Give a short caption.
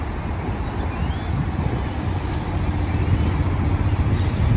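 Heavy road traffic.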